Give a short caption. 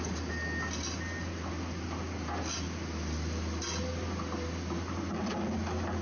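Komatsu PC210-10 excavator's diesel engine running with a steady low drone, while its steel bucket scrapes and knocks against river boulders and loose stones clatter in scattered sharp clanks.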